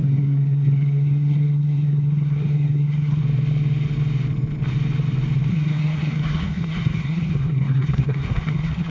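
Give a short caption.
Bass boat's outboard motor running steadily at speed, with a loud, low drone and rushing air and water over the hull.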